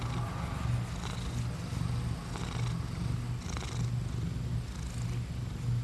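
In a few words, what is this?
cat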